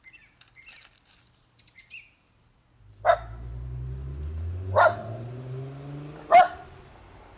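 A dog barking three times, about a second and a half apart, the last bark the loudest. Under the barks runs a low hum that rises steadily in pitch, and there are faint bird chirps before them.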